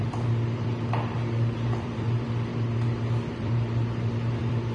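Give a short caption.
A steady low machine hum runs throughout.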